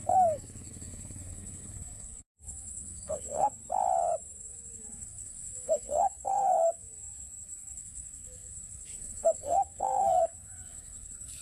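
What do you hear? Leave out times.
Spotted dove (tekukur) cooing.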